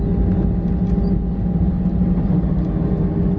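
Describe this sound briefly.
Airbus A320 rolling out on the ground after landing, heard from inside the cabin over the wing with the ground spoilers raised. Its CFM56 engines hum steadily with a few held tones over a continuous low rumble from the wheels on the pavement.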